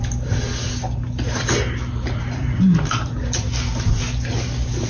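Close-up eating sounds: wet chewing and lip smacks as dhido is dipped in soup and eaten by hand, with a short hummed voice sound about three seconds in. A low steady hum sits under it.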